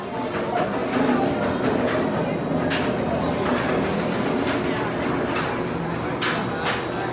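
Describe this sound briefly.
B&M floorless roller coaster train running through its station amid voices.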